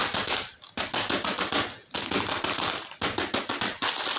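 Soft plastic wet-wipes packet crinkling and crackling in the hands as it is pressed closed, in several bursts of rapid crackles with short pauses between.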